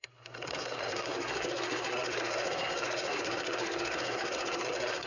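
Film projector running: a steady, rapid mechanical clatter with a faint hum, starting after a brief gap.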